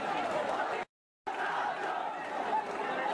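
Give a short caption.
A large crowd of many voices shouting and talking at once.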